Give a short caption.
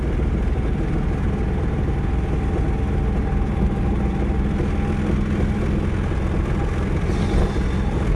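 Car engine and tyre noise heard from inside the cabin, a steady hum at cruising speed along a winding road.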